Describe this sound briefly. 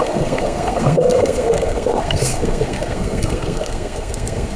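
Muffled underwater sound, heard through a camera held below the surface while snorkelling.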